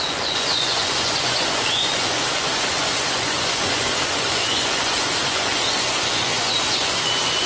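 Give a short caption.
Balado sardine and enoki mushroom sauce simmering in an aluminium wok, a steady sizzling hiss.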